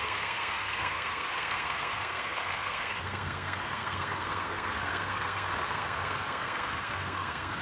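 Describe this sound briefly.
OO gauge model steam locomotive and coaches running on track.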